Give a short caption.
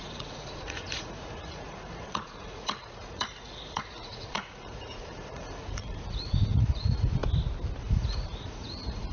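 Robin Wood carving axe chopping into a split spoon blank set on a tree stump.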